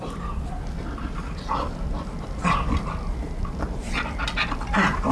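Keeshond dogs play-wrestling: panting and short dog noises, sparse at first, then closer together and louder in the last two seconds, with the loudest just before the end.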